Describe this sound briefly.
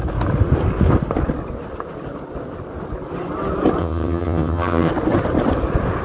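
Fat-tire electric bike being ridden over loose desert sand: a steady low rumble of wind on the microphone and tyres on the ground, with scattered sharp knocks and rattles from the bike.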